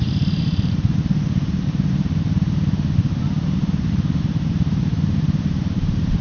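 Mini bike's small engine idling steadily off to the side, a low even rumble.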